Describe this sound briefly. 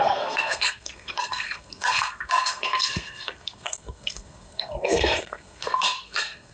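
Close-miked eating of spicy instant noodles in red soup: chewing and slurping.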